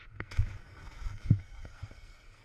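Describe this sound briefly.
Snowboard edge scraping and hissing over snow as it carves through the trees, with wind on the microphone.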